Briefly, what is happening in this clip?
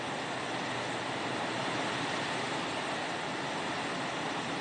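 Typhoon wind and driving heavy rain, a loud, steady rushing noise that does not let up.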